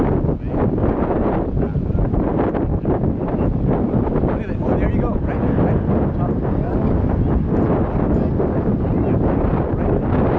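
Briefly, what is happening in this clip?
Wind buffeting the camera microphone: a steady, dense low rumble with constant gusty flutter.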